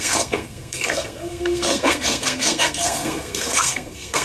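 Wooden spatula scraping and stirring a thick pea-and-potato masala paste around an aluminium kadhai, in a run of quick, irregular scraping strokes.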